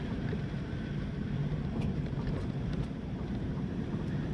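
Engine of an off-road vehicle running steadily on a rough dirt track, heard from inside the cab as a low drone, with a few faint knocks from the bumpy ride.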